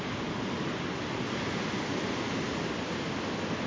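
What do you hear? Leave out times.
Ocean surf breaking on a beach.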